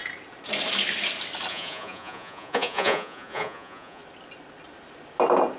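Water pouring into a kitchen sink as soaked cashews are drained, lasting a second or so, with clatters of a bowl and strainer against the sink; the loudest knock comes about five seconds in.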